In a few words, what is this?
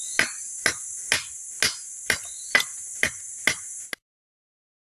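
wooden sheath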